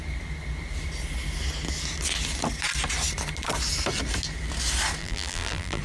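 Paper page of a picture book being turned by hand: a quick run of crisp rustles and slaps about two seconds in, then a few softer rustles as the page settles.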